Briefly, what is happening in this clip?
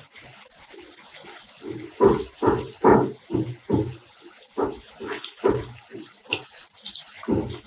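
Hot oil sizzling steadily in a kadai as farali bafvada, boiled-potato balls coated in water-chestnut flour, deep-fry on a low flame.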